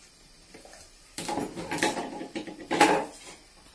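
Kitchen utensils being handled on a table: about two seconds of clattering knocks and scrapes from steel vessels and a spoon, with the loudest knock about three seconds in.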